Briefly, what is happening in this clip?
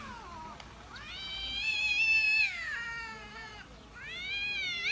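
Two cats in a standoff, yowling in long, wavering calls that rise and fall in pitch.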